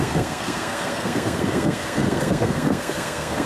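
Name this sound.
jeep engine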